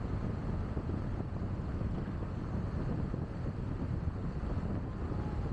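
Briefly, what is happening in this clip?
Steady low road noise of a car driving at speed on asphalt, tyres and wind heard from inside the car.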